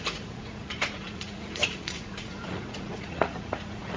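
A plastic-and-mesh tote bag being handled: scattered soft clicks and small rustles as its material and handles are moved, over a faint steady hum.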